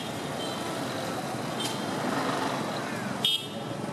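Busy street traffic with motorbikes running, and short high beeps near the start and about three and a half seconds in.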